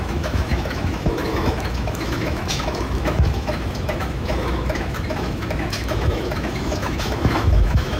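Several mechanical clocks ticking faintly, their beats overlapping out of step.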